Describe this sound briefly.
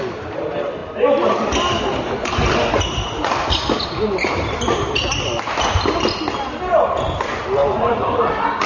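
Badminton rackets striking shuttlecocks: sharp cracks at irregular intervals throughout, ringing in a large, echoing sports hall, with voices chattering.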